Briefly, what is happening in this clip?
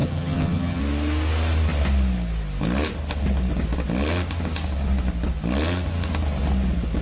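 Porsche 958 Cayenne GTS MK2's 3.6-litre twin-turbo V6 through a straight-piped mid exhaust section, idling with a deep rumble and revved again and again. Most throttle blips are short, each rising and falling in pitch.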